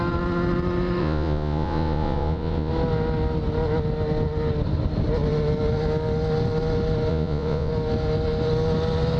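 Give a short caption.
Yamaha XJ6's 600 cc inline-four engine running at a steady highway cruise under heavy wind and road noise.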